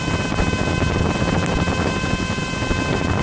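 Cessna 150's Continental O-200 engine and propeller droning steadily at cruise power of about 2300 RPM, heard from inside the cockpit, with a set of steady high-pitched tones and a few faint clicks over it.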